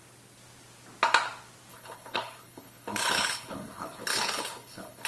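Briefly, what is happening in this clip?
Hand socket ratchet clicking as a motorcycle engine mounting bolt is worked: a couple of sharp clicks.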